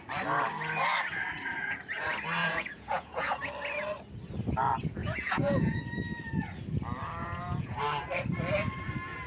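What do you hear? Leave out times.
Several poultry birds calling, a mix of honking calls and clucking.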